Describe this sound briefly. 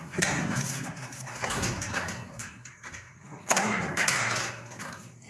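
Steel electrical panel cabinet door being opened and handled: a series of sheet-metal rattles, scrapes and knocks.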